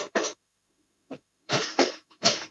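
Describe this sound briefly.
Kitchen knife chopping a jalapeño on a plastic cutting board.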